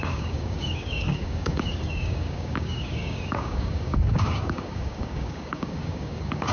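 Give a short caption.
Tennis balls from a Slinger ball machine being hit with a racket and bouncing on a hard court: scattered sharp pops and knocks.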